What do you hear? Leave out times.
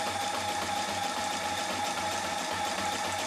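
Portable walking-foot sewing machine straight-stitching through nine layers of cloth, running at one steady speed without straining.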